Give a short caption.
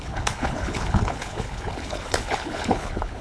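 A dog wading in shallow lake water, splashing and sloshing with its legs and muzzle: irregular splashes and drips over running water.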